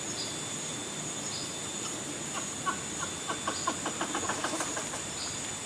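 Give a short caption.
Forest ambience.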